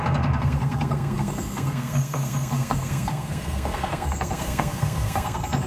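Fire show of an artificial volcano attraction: a loud, deep, continuous rumble with repeated sudden whooshes as gas flame jets fire fireballs from the summit and across the lagoon.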